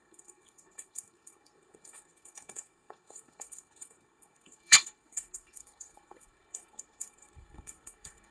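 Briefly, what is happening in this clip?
Raindrops dripping, making small irregular ticks close to the microphone.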